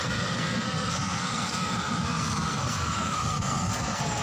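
Steady low rumble of machinery with a faint steady whine above it, and a few light clicks.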